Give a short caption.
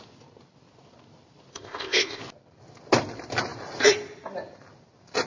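Karate kata practice: quick runs of sharp snaps and thuds from strikes, gi cloth and bare feet on the mat, with short pauses between runs.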